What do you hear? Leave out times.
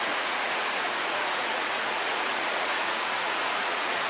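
Heavy rain heard from inside a room: a loud, steady, even hiss.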